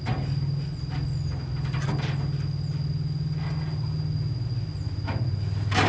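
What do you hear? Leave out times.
A caged lovebird lunging and biting at a finger through the wire mesh: a few sharp clicks.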